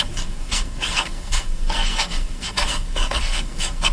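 Felt-tip marker writing on paper: a quick run of short, irregular scratching strokes as a word is lettered out.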